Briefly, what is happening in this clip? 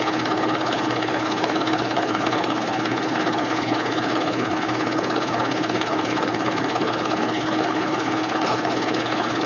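8mm film projector running, a steady mechanical whir and clatter of the motor and film transport.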